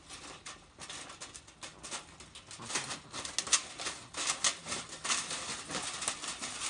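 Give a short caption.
Wire cage trap rattling and clicking as a dying raccoon thrashes inside it.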